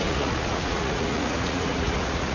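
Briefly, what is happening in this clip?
Heavy downpour of rain pouring onto wet pavement, a steady, even hiss of splashing drops.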